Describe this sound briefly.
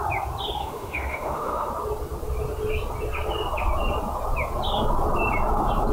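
Outdoor night ambience: scattered short, high chirps, some sliding in pitch, over a steady hiss.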